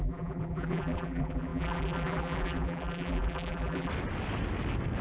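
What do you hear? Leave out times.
Wind buffeting the microphone while riding downhill: a loud, steady rumbling rush.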